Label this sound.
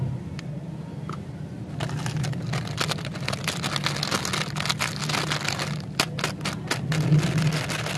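snack wrapper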